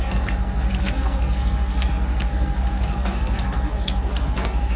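Close chewing and small wet mouth clicks of a man eating with his fingers, with light sounds of fingers picking at food in a bowl, over a steady low hum and a faint steady high tone.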